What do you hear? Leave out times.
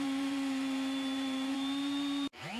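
Electric magnetic-base drill press running and drilling into cast iron, a steady motor hum.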